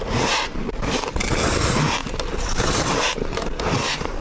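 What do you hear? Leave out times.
Close-up crunching of packed freezer frost and soft white ice being bitten and chewed: dense, loud crackling crunches, one after another.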